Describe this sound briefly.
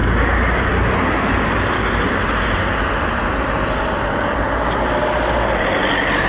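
Cars passing on a road, tyre and engine noise.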